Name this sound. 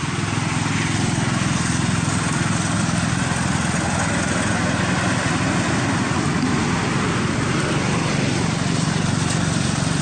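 vehicle engine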